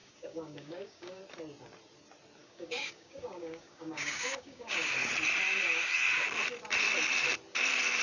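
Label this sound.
toy train motor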